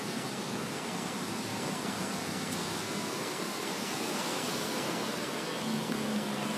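Steady roar of city road traffic, with cars and motorbikes passing below. A faint low hum rises near the end.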